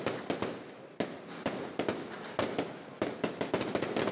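Aerial fireworks display: an irregular string of loud bangs from bursting fireworks, several a second, with crackling between them, packing into a rapid volley near the end.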